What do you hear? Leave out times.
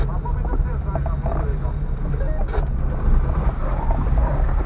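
Car driving slowly over a rough, broken concrete road, heard from inside the cabin: a steady low engine and tyre rumble with occasional knocks from bumps.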